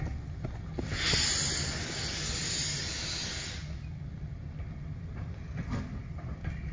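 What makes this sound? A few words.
steam locomotive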